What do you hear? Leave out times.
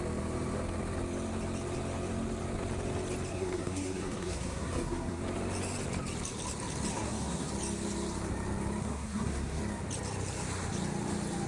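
Go-kart running flat out on an indoor track, heard from the driver's seat.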